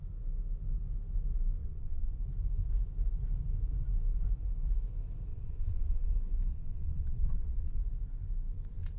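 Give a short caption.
Steady low rumble of a car driving slowly, engine and tyre noise heard from inside the cabin.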